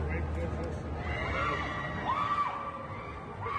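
Riders on a spinning amusement-park swing ride screaming over crowd noise, with long shrieks around the middle and again near the end. A low hum fades out about a second in.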